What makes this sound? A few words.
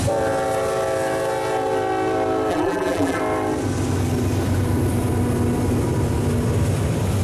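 train horn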